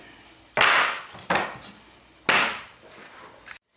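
Sharp knocks of plywood pieces handled on a workbench: a loud one about a second in, a lighter one just after, and another a second later, each ringing briefly.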